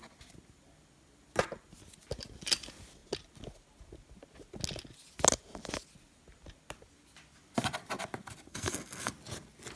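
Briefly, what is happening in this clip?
A knife cutting through packing tape on a cardboard shipping box.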